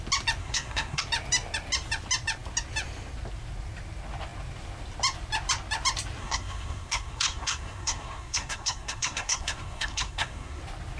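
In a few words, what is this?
squeaky toy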